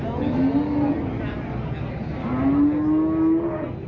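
Cattle mooing twice: a short low moo about half a second in, then a longer moo that rises slightly in pitch from about two and a half seconds until just before the end.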